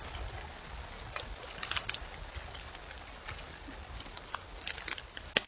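Outdoor ambience picked up by a trail camera's microphone: a steady low rumble with scattered light ticks and rustles. A sharp click comes near the end, as the recording cuts off to silence.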